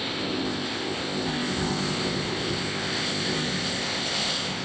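Small engine of a riding lawn mower running steadily at a constant speed.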